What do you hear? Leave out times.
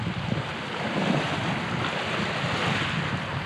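Wind buffeting the microphone over the rush of the sea around a sailboat under way, a steady even noise with no engine or motor tone.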